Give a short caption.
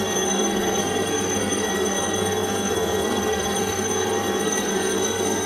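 Aircraft engine running steadily, a loud unbroken drone heard from inside the cabin, with a slow regular beat in its low hum.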